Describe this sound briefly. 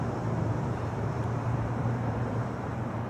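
Turbofan engines of a Boeing 737 MAX 8 (CFM LEAP-1B) rumbling with a steady low hum as the jet rolls out down the runway after landing.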